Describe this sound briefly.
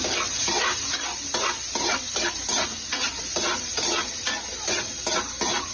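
Diced carrots sautéing in oil in a metal wok.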